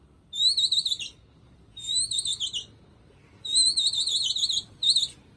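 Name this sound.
whistle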